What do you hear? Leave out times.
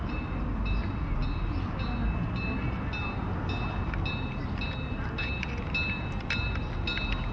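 The Molli narrow-gauge (900 mm) steam locomotive approaching along street-running track, its sound slowly growing louder, with an evenly repeated ringing throughout. Passers-by chat in the background.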